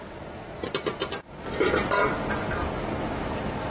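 Metal serving cloche clinking against a plate: a quick run of small clinks about a second in, then a couple of louder clinks and knocks around two seconds.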